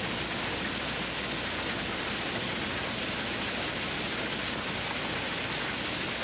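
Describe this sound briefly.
Railway track ballast machine working, with crushed-stone ballast pouring out beneath it onto the track bed over the running machinery: a steady, dense rushing noise with no distinct knocks.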